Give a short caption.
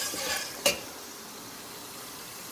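A metal spoon stirring sliced onions frying in oil in a steel pot, with steady sizzling.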